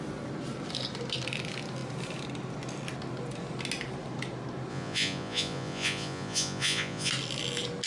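Plastic toy packaging crinkling and crackling as it is unwrapped by hand, then a run of sharp plastic clicks and snaps in the second half, the loudest near the end. A steady low hum runs underneath.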